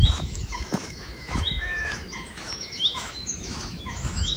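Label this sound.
bird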